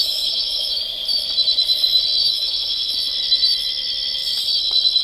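Night insect chorus: a steady, high-pitched, finely pulsing trill of many insects, with a fainter lower drone beneath it.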